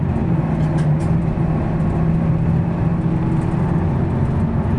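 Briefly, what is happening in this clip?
Weichai WP6NG210E50 natural-gas engine of a Higer KLQ6935GC5 city bus running steadily, a deep, even drone with little change in pitch.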